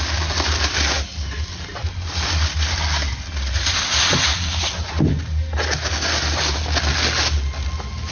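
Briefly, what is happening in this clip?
Packing wrap rustling and crinkling in bursts as model parts are unwrapped and handled over a foam tray.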